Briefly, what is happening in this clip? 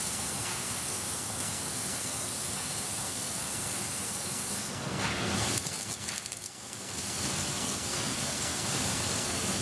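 Trumpf L3030 CO2 laser cutter cutting sheet metal: a steady, loud hiss of the cutting jet at the head.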